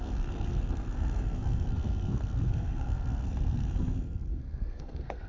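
Electric mountain bike climbing a steep gravel road under pedal assist: a steady motor whine over wind on the microphone and tyre noise on the gravel. The hiss thins about four seconds in, and a couple of sharp clicks come near the end.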